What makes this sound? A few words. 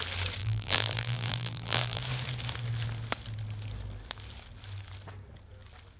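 footsteps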